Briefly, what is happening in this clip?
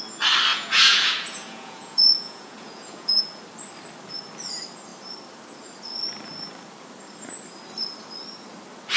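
Forest ambience of several wild birds calling.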